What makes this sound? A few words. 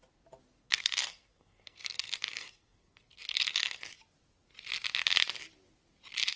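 wood carving knife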